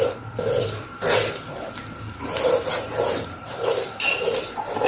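Wooden spatula stirring and scraping a thick mixture of flour and gram flour roasting in ghee in a non-stick pan, about two strokes a second, with a faint sizzle.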